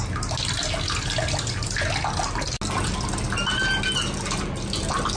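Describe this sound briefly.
Water splashing and dripping in a bath.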